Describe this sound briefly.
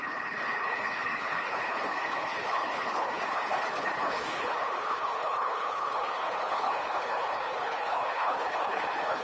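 JR Freight EF510 electric locomotive and its container wagons passing through a station.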